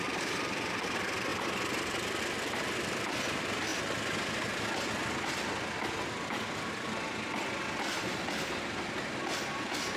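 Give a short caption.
A diesel-electric locomotive hauling a passenger train approaches and passes.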